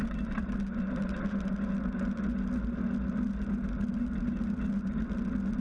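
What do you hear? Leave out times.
A bicycle in motion, heard from a handlebar-mounted camera: a knobby mountain-bike tyre rolling on asphalt and wind on the microphone make a steady low rumble with a constant hum.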